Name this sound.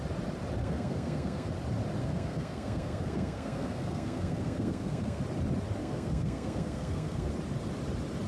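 waterfall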